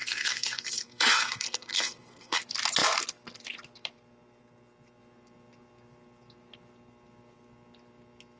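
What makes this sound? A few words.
card pack wrapper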